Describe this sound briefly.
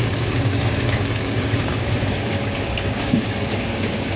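Pork, liver and lungs simmering in their own oil in a pan, a steady fine crackle of bubbling, over the steady hum of a kitchen exhaust fan.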